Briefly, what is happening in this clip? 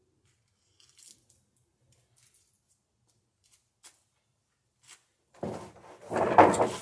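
Wooden boards scraping and knocking against each other as a long plank is dragged off a stacked lumber pile. A few faint clicks come first.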